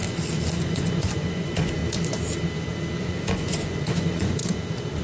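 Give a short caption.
Typing on a computer keyboard: slow, irregular keystrokes in short runs with pauses between them.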